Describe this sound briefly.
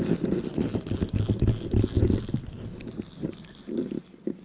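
Handling noise from a spinning rod and reel worked right next to the camera's microphone.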